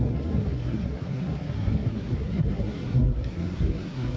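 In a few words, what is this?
thunderstorm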